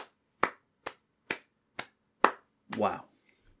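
One person clapping hands six times, slow and evenly spaced at about two claps a second, then a man's voice begins.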